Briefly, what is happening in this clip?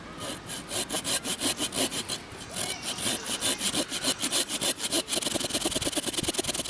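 Laplander folding saw cutting a shallow stop cut, about half an inch deep, into a sweet chestnut log.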